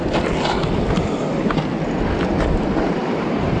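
Steady rushing of a fast, swollen river, with a few faint clicks scattered through it.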